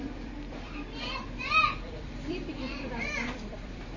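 A child's high-pitched voice calling out twice, the first call the louder, over a steady low background hum.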